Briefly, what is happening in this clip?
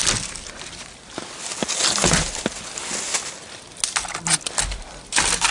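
Dry branches and twigs being laid and pushed into the rib work of a debris-shelter frame: bursts of rustling and crackling twigs with sharp knocks of stick against stick.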